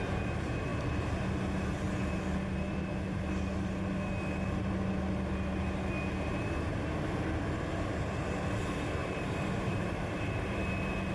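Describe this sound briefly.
Heavy diesel engines of a Liebherr R974 crawler excavator working while loading a Caterpillar 769D dump truck: a steady engine drone with a thin high hydraulic-like whine that comes and goes.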